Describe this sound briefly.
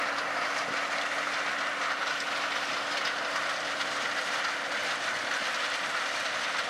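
New Holland CR9080 combine harvester running under load while harvesting corn: a steady, dense mechanical noise with a steady low hum beneath it.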